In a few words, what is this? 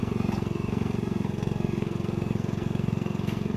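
log splitter engine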